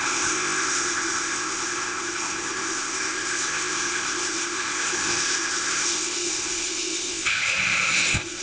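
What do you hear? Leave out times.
Granberg bar-mounted electric chain sharpener running with a steady motor whine while its grinding stone works the cutters of a rip chain. The grinding noise grows and fades several times as the stone is moved onto and off the teeth.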